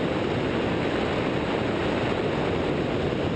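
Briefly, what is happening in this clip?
Steady rush of airflow and engine noise from an Airborne XT Tundra weight-shift microlight trike in cruise flight, as heard from a camera mounted on its wing.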